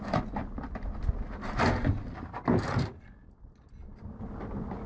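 Cardboard box being ripped apart by a setter's teeth: crackling, tearing cardboard, with two loud rips about two and three seconds in, then quieter rustling.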